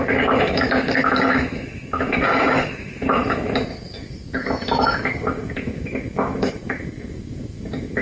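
Distilled water being poured slowly through a funnel into a bottle, faint and uneven trickling and dripping, with a louder splash about two and a half seconds in.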